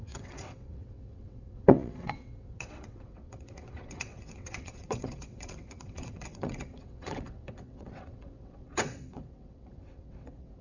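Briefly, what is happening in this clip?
Metal clicks, clinks and a few sharp knocks from lathe tooling being handled: a live center is taken out of a mini lathe's tailstock and a drill chuck with a twist drill is fitted in its place.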